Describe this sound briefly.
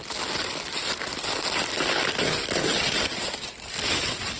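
Crinkling and tearing of a plastic mailer bag and tissue-paper wrapping as a parcel is opened and unwrapped by hand.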